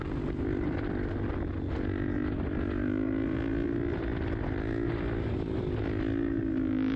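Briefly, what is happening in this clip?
Motorcycle engines running on the move with wind rushing over the microphone.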